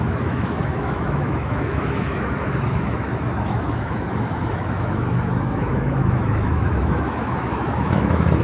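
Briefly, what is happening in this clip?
Road traffic on a busy multi-lane city street.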